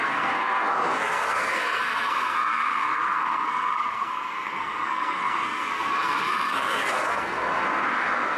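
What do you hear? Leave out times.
Air horn of an EMD GT26MC diesel locomotive (South African Class 34-600) sounding in several long, loud blasts.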